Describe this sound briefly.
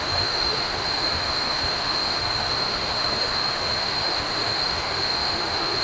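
Night insects trilling in one steady, unbroken high-pitched chorus over a soft, even hiss.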